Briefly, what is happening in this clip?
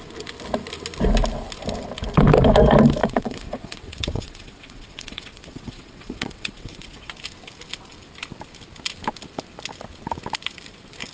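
Underwater sound heard through a camera housing.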